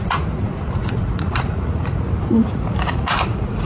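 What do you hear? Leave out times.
Small plastic toy dollhouse and its tiny plastic furniture being handled by hand: irregular light clicks and taps of plastic pieces knocking together.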